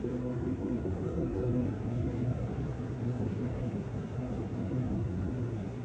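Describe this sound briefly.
Steady running noise of the Amtrak Coast Starlight passenger train rolling along the track, with a constant low hum, heard from the rear of the train as it runs through a tunnel.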